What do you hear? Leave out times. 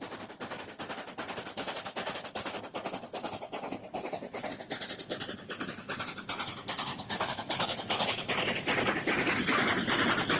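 K-36 narrow-gauge 2-8-2 Mikado steam locomotive pulling a passenger train, its exhaust beating in a fast, even chuff.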